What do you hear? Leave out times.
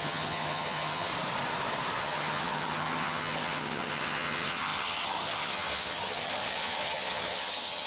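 O-gauge toy trains running on tinplate track: a Lionel diesel and a Marx steam locomotive pulling their cars. The wheels rumble on the rails and the motors whir, growing louder and softer as the trains come close and move away.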